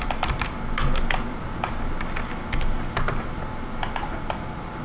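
Irregular clicks of a computer keyboard and mouse as software shortcuts and selections are made.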